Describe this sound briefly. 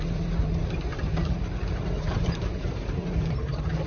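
Four-wheel-drive vehicle's engine running steadily as it drives over a rough, rocky dirt track, with the body and cabin fittings rattling and clattering, heard from inside the cab.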